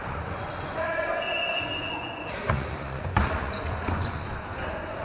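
Basketball bouncing on a gym floor, two sharp bounces about two and a half seconds in, less than a second apart, with players' voices echoing in the sports hall.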